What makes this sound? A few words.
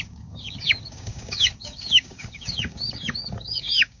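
chicks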